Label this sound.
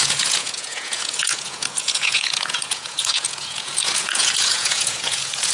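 leaf litter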